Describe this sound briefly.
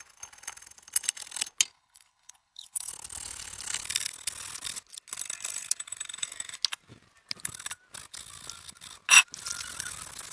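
Sandpaper rubbing by hand on an aluminium alloy car wheel, wet-sanding it in short, irregular scratchy strokes with small clinks.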